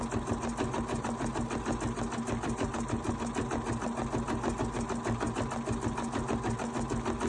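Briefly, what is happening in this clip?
Bernina 790 sewing and embroidery machine stitching out an applique embroidery design at steady speed: a rapid, even run of needle strokes over a steady motor hum, without a break.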